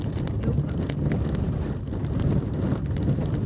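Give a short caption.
Car driving over a rough, rocky dirt track, heard inside the cabin: a steady low rumble of engine and tyres with frequent knocks and rattles as the car jolts over the bumps.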